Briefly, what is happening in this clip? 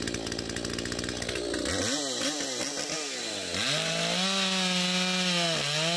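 Echo CS-590 two-stroke chainsaw, with a 25-inch bar and 3/8 chain on an 8-pin rim sprocket, being tested in a cut.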